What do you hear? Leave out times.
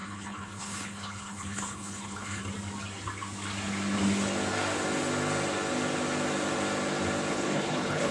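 Washing machines running a wash: water sloshing in the drum over a steady motor hum.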